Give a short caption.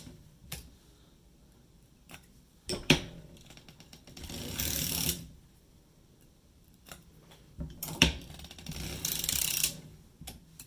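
Hand-cranked circular sock machine knitting heel rows back and forth.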